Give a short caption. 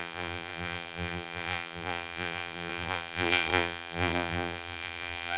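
Domestic cat chirping and chattering in a dolphin-like way: a string of short breathy squeaks and clicks.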